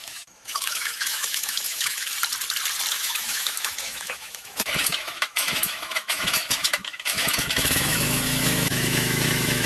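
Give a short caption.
Water splashing as a bucket is tipped out.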